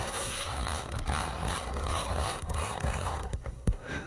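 Fishing reel's drag buzzing as a hooked bass pulls line off against it, stopping about three and a half seconds in.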